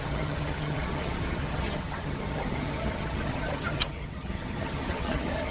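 Steady low rumble of an idling vehicle engine under the murmur of voices in a crowd, with one sharp click about four seconds in.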